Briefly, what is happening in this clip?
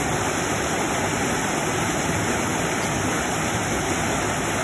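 Small rocky-creek waterfall, white water pouring over and around boulders in a steady, unbroken rush.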